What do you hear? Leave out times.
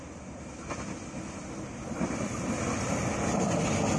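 Diesel-hauled passenger train passing close by on curved track, its wheels rumbling and clattering over the rails.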